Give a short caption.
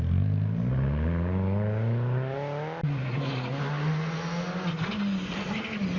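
Rally cars passing one after another on a tarmac stage, their engines revving hard. The engine pitch climbs and falls again and again.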